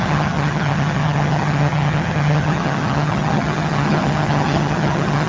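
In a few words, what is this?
engine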